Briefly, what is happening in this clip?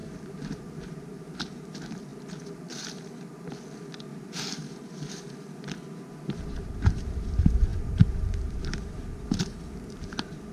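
Footsteps crunching on dry fallen leaves and twigs on a forest path, giving irregular crackles and crunches.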